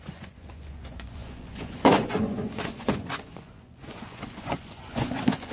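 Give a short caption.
Plastic bags and cardboard in a dumpster rustling and crinkling as they are rummaged with a grabber pole and gloved hands, in a few louder spells.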